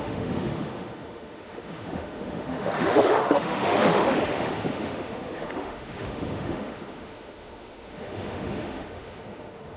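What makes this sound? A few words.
rushing noise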